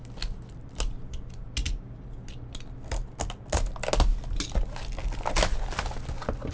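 Sealed cardboard trading-card box being opened, a plastic tool prying at its seal, then clear plastic wrapping crinkling and tearing: a run of small crackles and clicks that gets busier about halfway through.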